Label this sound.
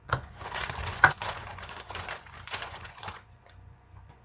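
plastic bag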